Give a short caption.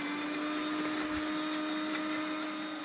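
Electric mixer grinder running steadily, blending cashews and poppy seeds with oil into a smooth paste.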